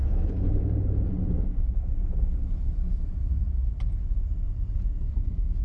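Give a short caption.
Older Ford pickup's engine heard from inside the cab while driving, over steady road and tyre noise.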